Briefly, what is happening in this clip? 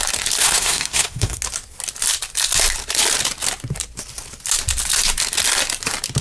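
Foil wrappers of 2015 Panini Prizm football card packs being torn open and crinkled by hand: a continuous run of short, irregular rustling and tearing bursts.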